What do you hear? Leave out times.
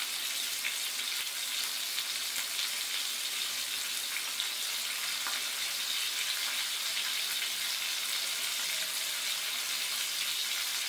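Two whole sarpunti fish shallow-frying in hot oil in a pan: a steady high sizzle with fine crackling throughout.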